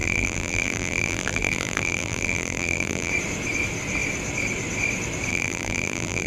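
Crickets chirping in the night: a steady high trill with a lower chirp pulsing about two and a half times a second, faint.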